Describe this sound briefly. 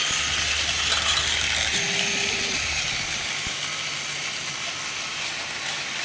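Battery-powered TOMY Plarail toy trains running on plastic track: small motors and gearboxes whirring steadily, with occasional clicks of wheels and couplings on the track joints.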